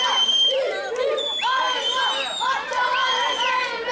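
A group of children shouting and chanting in unison: three long, high, drawn-out cries, over crowd chatter.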